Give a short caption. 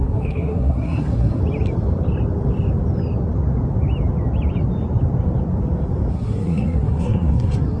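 Small birds chirping again and again in short, high notes over a steady low rumble.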